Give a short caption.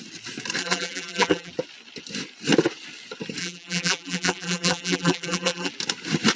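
A package being opened by hand: irregular rustling and scraping of the box and its wrapping, with many short sharp clicks and crackles.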